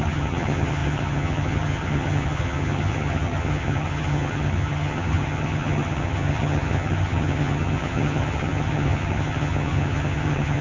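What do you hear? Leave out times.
Steady low hum of ventilation, with three sharp light clicks.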